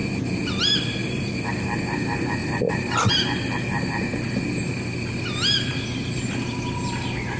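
Wwise forest ambience set to full night, built from forest field recordings. Under a faint steady hiss, a short animal call with a curving pitch repeats about every two and a half seconds. A brief low sound a little past the middle is the loudest moment.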